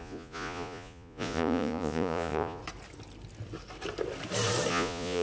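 A hand squishing and tossing raw chicken with potato and carrot chunks in a steel pot: wet squelching, with sharp knocks of food against the pot about one and a half and two and a half seconds in.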